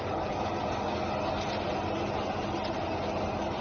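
Dazzini QST3000D hydraulic quarry chainsaw running steadily with its bar in a stone block, over the steady hum of the machine powering it.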